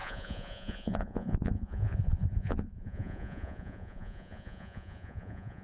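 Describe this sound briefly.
A boat's engine running with a steady low rumble.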